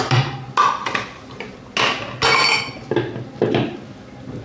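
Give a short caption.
Plastic blender jug and lid being handled on the blender base: a series of separate clicks and knocks, irregularly spaced.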